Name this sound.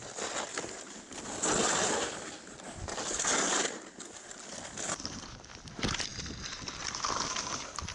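skis on snow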